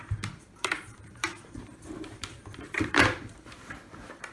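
A motorcycle helmet and its intercom parts being handled: scattered clicks and knocks, the loudest about three seconds in as the helmet is lifted.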